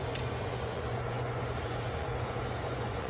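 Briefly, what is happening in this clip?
Trane gas furnace running with its cabinet open.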